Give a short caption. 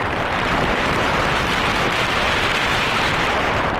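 Loud, steady rush of wind buffeting the microphone of a camera on a mountain bike descending fast, mixed with the rumble of tyres rolling over a dirt trail.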